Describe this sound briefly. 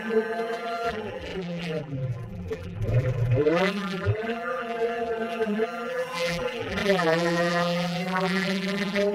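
Car engine under hard acceleration, heard from inside the cabin, its pitch climbing in long steady pulls.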